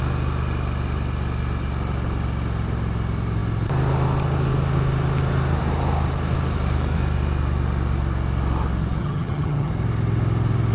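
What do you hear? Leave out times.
Triumph Street Twin 900's parallel-twin engine running steadily while riding.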